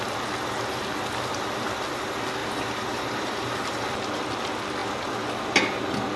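Jjajang sauce simmering with the chicken in a stainless steel wok, a steady bubbling. About five and a half seconds in, a single sharp clink as the glass lid is set onto the wok.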